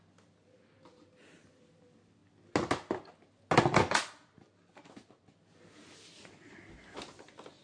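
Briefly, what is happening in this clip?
Scattered clicks, knocks and rattles of an upright vacuum cleaner's plastic body, hose and handle being handled, with the motor not running.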